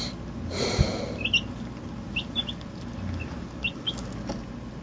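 Two-week-old pullet chicks peeping: short, high cheeps scattered through, with a soft knock about a second in.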